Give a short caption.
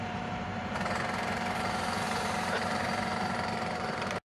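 Diesel locomotive running close by.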